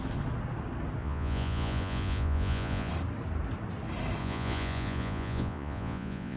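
Brown packing tape being peeled off a corrugated cardboard shipping box: a steady tearing noise, loudest about one and a half to two and a half seconds in.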